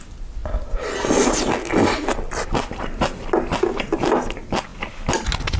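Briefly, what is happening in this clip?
Close-miked eating of young-radish cold noodles.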